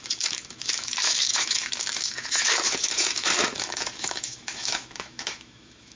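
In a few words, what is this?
card pack wrapper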